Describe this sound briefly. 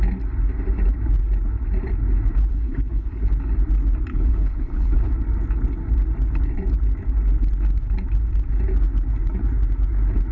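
Kick scooter rolling fast over a gravel road: a steady loud rumble from the wheels, scattered with small rattles and clicks of stones, with wind buffeting the microphone.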